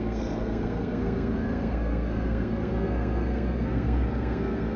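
Steady low mechanical hum with a few faint steady tones. About half a second in comes one short, faint scrape of a straight razor shaving the hairline at the temple.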